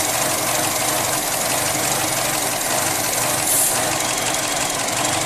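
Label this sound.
car engine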